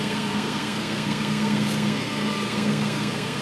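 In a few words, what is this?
lathe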